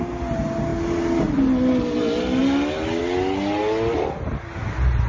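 Lamborghini Aventador V12 accelerating ahead on the road. The engine note holds steady, dips, then climbs in pitch for about two seconds before dropping away, with the low road rumble of the following car underneath.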